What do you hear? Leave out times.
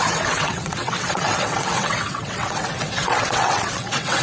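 Dry, grainy red dirt crumbling in the hands and falling into water in a plastic tub: a gritty, crunchy crackle with small splashes and trickles.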